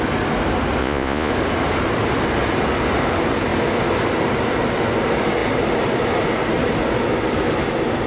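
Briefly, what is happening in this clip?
A long electric-hauled freight train of container wagons passing at speed, with a steady, loud noise of wheels on the rails that runs on unbroken.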